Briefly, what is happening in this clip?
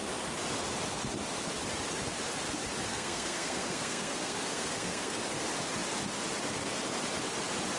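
Flash-flood torrent rushing down a rocky gully: a loud, steady roar of water under heavy rain.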